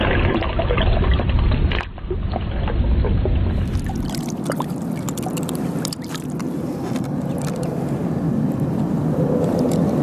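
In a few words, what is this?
water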